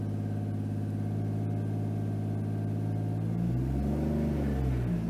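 Toyota Supra MK4's 3.0-litre inline-six engine running, heard from inside the cabin. It holds a steady note, then its pitch swings up and back down about three and a half seconds in.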